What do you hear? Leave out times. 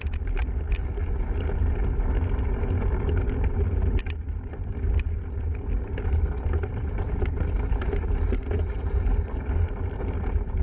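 Wind rumbling on the microphone over the rattle of a single-speed cyclocross bike being ridden over rough ground.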